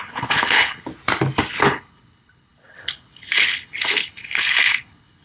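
Brown kraft-paper envelope being crinkled and torn open by hand: a quick run of sharp crackles over the first two seconds, then three softer paper rustles.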